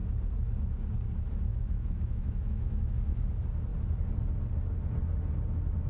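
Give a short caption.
Steady low rumble of a car ferry's engines and propeller wash, heard from the stern deck as the ship gets under way.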